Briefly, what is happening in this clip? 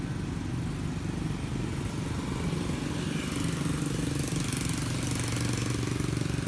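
Motorbike engine idling steadily with a low hum.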